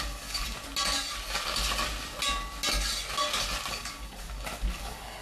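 Broad beans sizzling in a little boiling water in a stainless steel saucepan as they are stirred with a spoon, which scrapes and clinks against the pan every second or so. There is a louder knock near the end.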